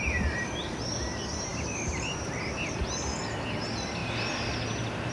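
Many birds calling at once, a dense overlap of short chirps and swooping high calls, over a steady low background rumble; the sound cuts in abruptly at the start.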